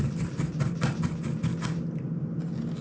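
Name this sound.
tool handling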